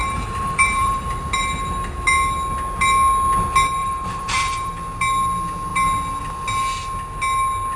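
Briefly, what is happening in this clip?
EMD F40PH-2 diesel locomotives running light, a steady low engine rumble with a steady high tone and regular faint ticking.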